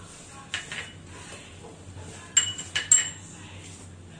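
Small glass bowls and a metal ring clinking as they are picked up and set down on a stone worktop: two soft knocks about a second in, then three sharp, ringing clinks around the middle.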